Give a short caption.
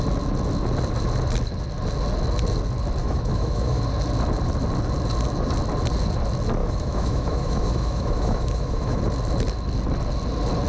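Steady wind and road rumble on a moving camera, heavy and low, with a faint constant high whine above it.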